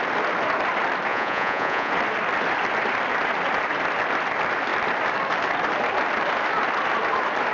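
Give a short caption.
Steady, even applause from many people clapping, with no breaks or swells.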